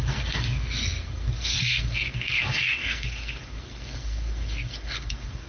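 Handling noise: a PVC pipe heater body being turned over in the hands on a tabletop, with scattered light rubs and taps, the loudest about one and a half seconds in, over a steady low hum.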